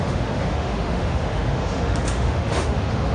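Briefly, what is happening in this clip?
A fishing rod being cast.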